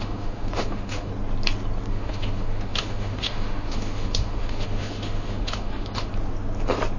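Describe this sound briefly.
Close-up eating sounds: a person chewing mouthfuls of rice, dal and soya chunk curry, with many short wet mouth clicks scattered throughout, and fingers mixing rice and dal on a steel plate.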